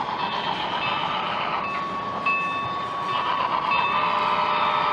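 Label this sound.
model train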